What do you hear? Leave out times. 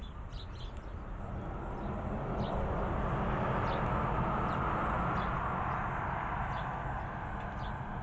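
Sparrows chirping at a seed feeder.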